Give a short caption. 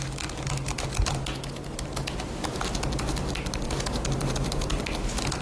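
Typing on a Kanex MultiSync aluminium keyboard: a rapid, irregular run of light clicks from its low-profile keys.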